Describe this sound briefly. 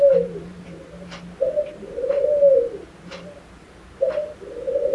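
Dove cooing faintly in the background.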